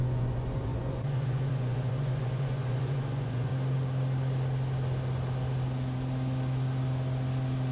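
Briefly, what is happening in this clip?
Light aerobatic plane's engine heard from inside the cockpit, a steady drone.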